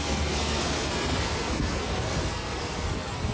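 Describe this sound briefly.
Floodwater rushing across a road and pouring over its edge in a steady, loud roar of water, with rain.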